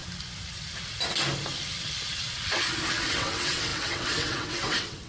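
Butter sizzling on a hot Blackstone griddle's steel top, with a metal spatula knocking once about a second in and then spreading the butter; the sizzle grows louder about halfway through.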